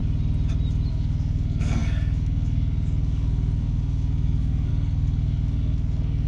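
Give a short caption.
Peterbilt 389 semi truck's diesel engine idling steadily, heard from inside the cab as a constant low hum.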